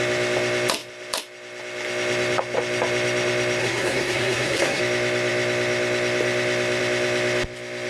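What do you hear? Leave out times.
Pneumatic brad nailer firing into MDF panel joints: about seven sharp shots, some in quick pairs, over a steady machine hum.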